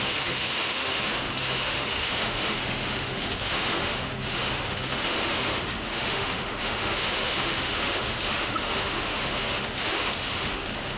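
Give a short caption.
Torrential rain and strong wind gusts pelting a parked car, heard from inside the cabin, surging and easing in waves.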